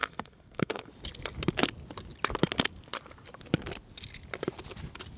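Pony chewing on its metal bit: irregular metallic clinks and clicks of the bit and bridle.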